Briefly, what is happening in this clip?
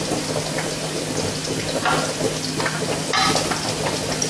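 A metal saucepan knocking and clinking against its water-bath pan and small glass jars as melted beeswax salve is poured into the jars. There are a few separate clinks.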